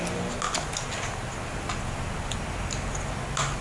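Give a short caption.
Plastic spoons scraping and tapping against a plastic ice cream tub: scattered light clicks.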